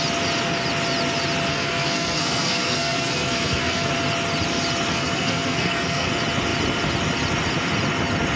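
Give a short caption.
Helicopter in flight heard from inside the cabin with the door open: a loud, steady din of rotor and engine noise with a faint constant whine running through it.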